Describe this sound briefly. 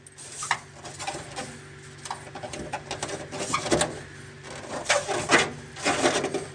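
Electric angle grinder cutting and dressing the edge of a steel floor patch panel.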